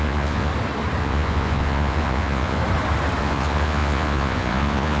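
Honda CBR sport motorcycle engine idling steadily through an aftermarket slip-on exhaust, a low even pulsing sound.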